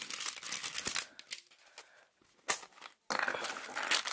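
Crinkly plastic wrapping being peeled and handled as a toy egg is unwrapped, with scattered clicks and one sharp snap a little before three seconds in. After that, steady crinkling as the wrapped toy is turned in the hands.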